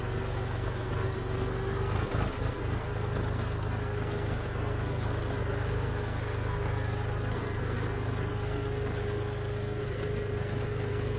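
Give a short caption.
Farm tractor's diesel engine running as the tractor drives along a rough dirt track.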